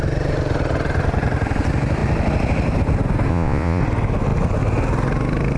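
Royal Enfield motorcycle engine idling with an even, rapid thump, while other motorcycles pass close by.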